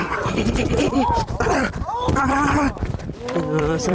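Several men's voices calling out and talking, with a few drawn-out vocal sounds that rise and fall in pitch.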